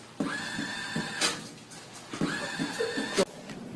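Automatic paper towel dispenser motor whirring twice, about two seconds apart. Each run is a steady whine of about a second with quick ticking under it, and ends in a short sharp burst as it stops.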